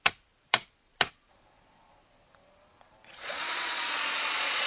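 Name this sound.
hammer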